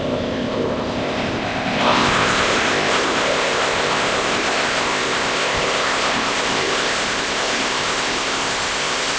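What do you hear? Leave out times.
Supercharged modified pulling tractor engine running at low revs.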